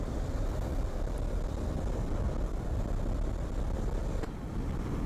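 Honda CB500X motorcycle riding at road speed: steady wind rush over the microphone with the engine and tyres running underneath. A single sharp click about four seconds in.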